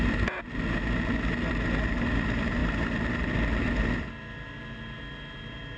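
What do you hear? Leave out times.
Rescue helicopter running in a hover, heard loud through the open cabin door during a hoist, with a steady high whine over the rotor and engine noise.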